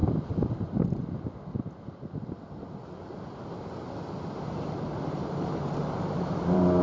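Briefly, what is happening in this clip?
Cruise ship's horn sounding three long, steady blasts.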